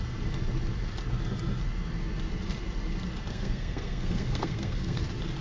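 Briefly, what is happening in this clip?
Vehicle interior noise while driving on a rough dirt road.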